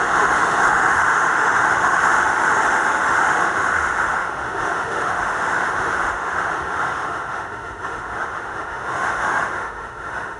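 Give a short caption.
Vehicle pulling away from a stop and driving at speed, heard from the vehicle itself: road and wind noise with the engine.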